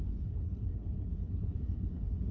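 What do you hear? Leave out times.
Boeing 737-800's CFM56 turbofan engines at full takeoff thrust, a loud, steady, deep rumble heard from inside the cabin.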